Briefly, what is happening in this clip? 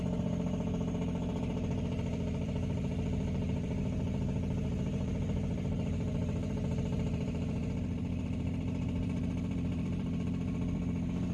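Diesel engine of a heavily loaded Peterbilt semi-truck running steadily under way.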